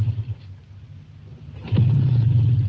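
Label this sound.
motorcycle engine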